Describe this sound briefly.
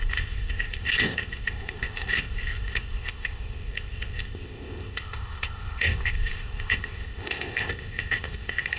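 Lock picking a mortise cylinder: a steel hook pick and tension wrench clicking and scraping against the pins in the keyway.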